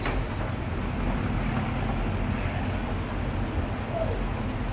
Rain3 in Tallinn
Recording by my Neumann TLM102 inside room, near opened window
Weather, Rain, Wind